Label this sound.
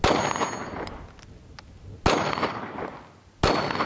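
gunshot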